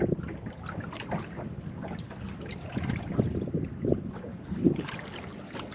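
Wind buffeting the microphone on a small boat, with water slapping against the hull in irregular knocks and splashes.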